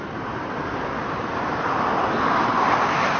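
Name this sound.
jet engine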